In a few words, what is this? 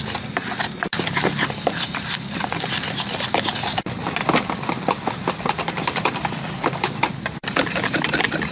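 batter mixing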